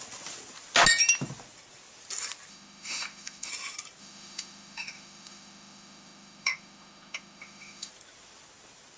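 Glassware clinking: one sharp, ringing clink of a stemmed glass about a second in, then softer handling noises and a few light clinks of a glass bottle against the glass as it is poured into it.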